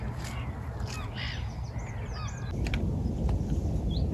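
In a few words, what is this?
birds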